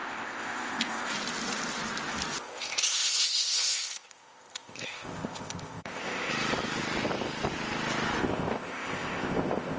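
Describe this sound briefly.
Street roadworks noise in several abruptly cut pieces: a machine engine running with a steady hum, traffic rumble, scraping, and the hiss of a spray hose.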